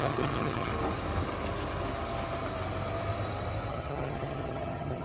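John Deere 8370R tractor's six-cylinder diesel engine running steadily as the tractor drives away, the sound slowly fading.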